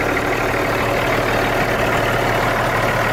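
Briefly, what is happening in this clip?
Cummins ISX inline-six diesel of a heavy truck idling steadily.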